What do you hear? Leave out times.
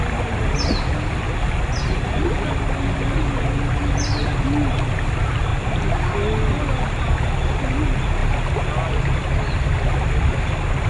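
Steady rushing of river water and wind around a small open boat, with a low rumble underneath.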